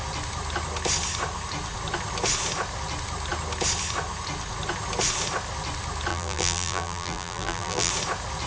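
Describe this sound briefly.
Steam engine running slowly.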